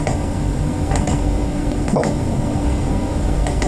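Several clicks of a computer mouse, mostly in quick pairs, with one heavier knock about two seconds in.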